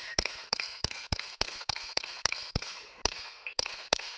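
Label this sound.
carbine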